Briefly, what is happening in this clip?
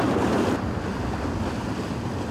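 Wind buffeting the microphone over rushing sea water and waves beside a sailing yacht.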